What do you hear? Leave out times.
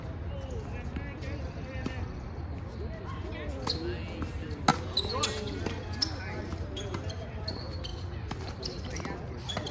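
Tennis balls struck by racquets and bouncing on a hard court during doubles play: a string of sharp pops.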